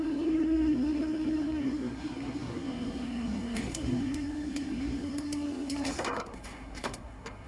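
Level crossing barrier mechanism running with a steady mechanical hum as the booms finish rising, cutting out about six seconds in. A few sharp knocks follow.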